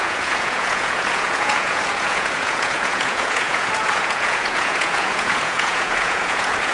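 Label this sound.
audience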